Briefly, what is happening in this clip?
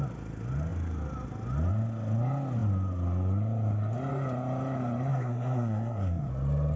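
Modified Maruti Gypsy off-road 4x4's engine revving up and down over and over as it crawls up a steep dirt climb under load.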